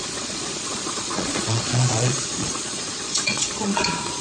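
Metal spoon and fork scraping and clinking against a ceramic bowl of hot pot soup, with a few sharp clinks about three and a half seconds in, one ringing briefly. A steady hiss sits underneath.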